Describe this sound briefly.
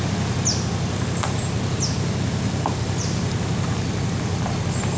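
Suzuki Jimny's engine running low and steady as it crawls through a deep rutted dirt track.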